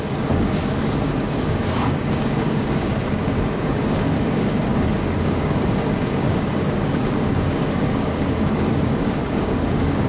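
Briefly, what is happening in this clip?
Steady road noise inside a moving car at highway speed: tyres on asphalt and the engine running, a constant rumble.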